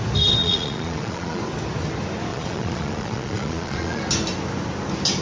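Small metal parts clinking as they are handled at the engine crankcase: a sharp clink with a brief metallic ring about half a second in, then two lighter clicks near the end, over a steady low hum.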